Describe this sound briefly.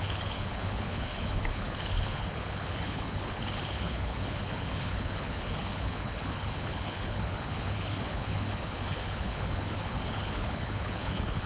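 Night chorus of insects, a steady high shrilling with a faint regular pulse.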